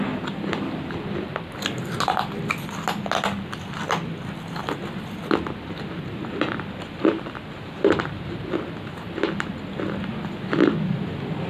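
A person biting and chewing a shard of baked terracotta clay: sharp, irregular crunches, a quick run of them about one and a half to three and a half seconds in, then single crunches every second or so.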